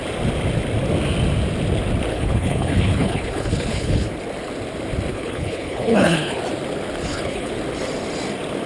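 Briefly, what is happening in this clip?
Seawater washing and splashing over shoreline rocks.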